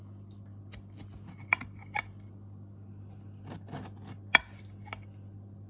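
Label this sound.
knife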